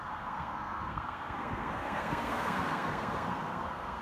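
Road traffic: the tyre and engine noise of cars on the road, swelling slightly about two and a half seconds in.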